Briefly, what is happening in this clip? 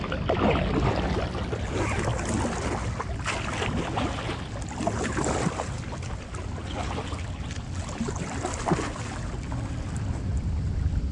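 Paddle strokes splashing and water lapping against an inflatable kayak as it is paddled along, with wind rumbling on the microphone.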